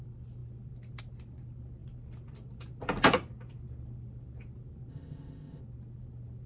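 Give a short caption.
Hand pruning shears snipping through orchid roots caught in a basket pot: scattered sharp clicks.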